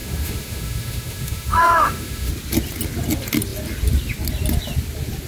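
A single bird call of about half a second, about one and a half seconds in, the loudest sound. Around it come short scraping clicks as scales are scraped off a hilsa fish against the blade of a boti, a floor-mounted curved knife.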